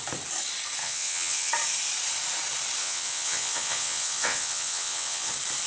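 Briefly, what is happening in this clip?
Two fish fillets sizzling steadily in hot oil in a nonstick frying pan as they are turned over.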